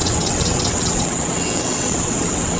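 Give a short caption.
Tropical forest insect chorus.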